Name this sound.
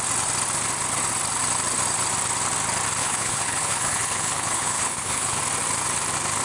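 boat engine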